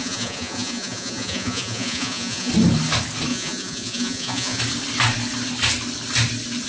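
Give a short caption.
Water running steadily from a bath tap into a bathtub, a constant splashing hiss.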